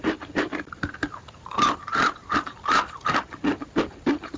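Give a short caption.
Close-miked chewing of a mouthful of eating chalk.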